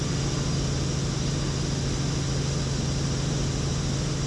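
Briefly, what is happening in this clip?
Helicopter in steady flight: a loud, unchanging drone of engine and rotor with a strong low hum and no change in pitch.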